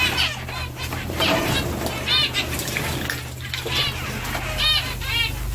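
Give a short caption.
Zebra finches calling: short, arched beeping calls, often several in quick runs, with wing-flapping splashes from birds bathing in a shallow birdbath.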